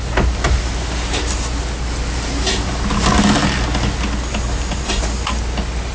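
Scattered light clicks and a short crackling rustle about halfway through, over a steady low hum.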